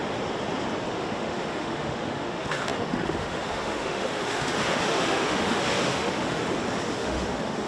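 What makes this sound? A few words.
waves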